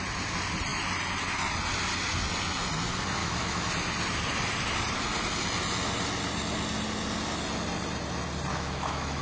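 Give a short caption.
Street traffic.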